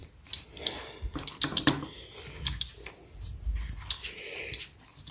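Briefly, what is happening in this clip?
Climbing rope and a tree-climbing saddle being handled.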